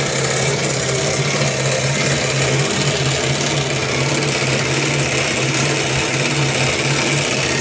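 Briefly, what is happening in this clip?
A running motor's steady, unchanging low hum.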